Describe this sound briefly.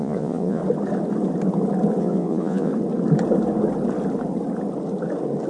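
Water gurgling and sloshing steadily around a bass boat's hull as it moves.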